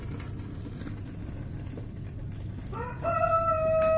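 A rooster crows, starting about three seconds in with a short rise into one long held call.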